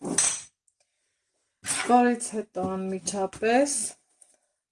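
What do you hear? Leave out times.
A metal spoon and a spatula clinking and scraping against a stainless-steel mixing bowl.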